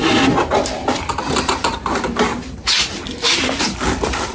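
Rope being pulled and worked through the lacing of a taiko reheading rig, with irregular rubbing, scraping and rasping of rope under tension and hands on the drum and rig.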